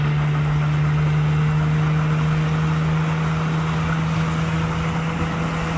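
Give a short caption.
A small launch's outboard motor running steadily under way, with water and wind hiss.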